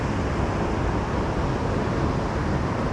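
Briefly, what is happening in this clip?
Steady low rumble of wind buffeting the microphone over surf breaking on the shore.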